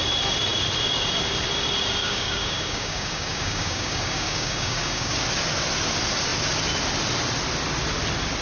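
Steady rushing noise of fast-flowing floodwater running down a street, with a low rumble underneath.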